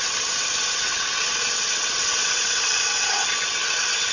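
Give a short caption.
Benchtop band saw running and ripping through a bark-covered log: a steady hum under the rasp of the blade in the wood.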